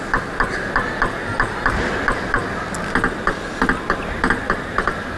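Table tennis ball clicking off the rackets and table in a fast rally, about three to four hits a second with some hits in quick pairs, the rally ending a little after four and a half seconds in.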